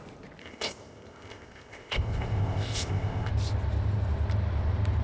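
A light knock about a second in, then at about two seconds a steady low machinery rumble starts suddenly and holds, with a constant low hum in it.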